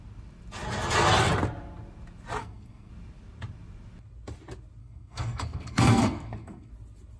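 Toast being lifted off a toaster oven's wire rack onto a plate, with a short scraping rustle about a second in and a few small clicks. Near the end the toaster oven door clunks shut once, the loudest sound.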